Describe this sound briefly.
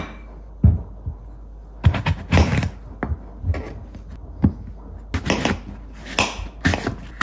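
Kitchen knife cutting through a whole red apple on a cutting board.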